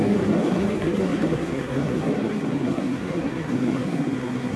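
Steady low rumble of a moving car, engine and tyres heard from inside the cabin.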